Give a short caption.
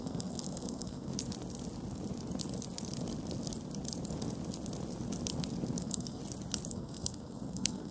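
Wood campfire burning: a steady low rush of flames with frequent, irregular sharp crackles and pops from the burning wood.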